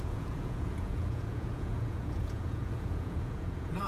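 A car driving along a rural road, heard from inside the cabin: a steady low rumble of road and engine noise.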